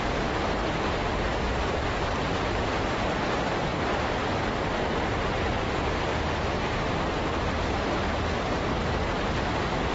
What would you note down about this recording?
Waves and tides, Zoom H2n MS+XY